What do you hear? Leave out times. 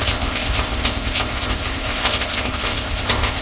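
Chicken browning in a pan on the stove, sizzling with a steady stream of fine crackles, over a low steady hum.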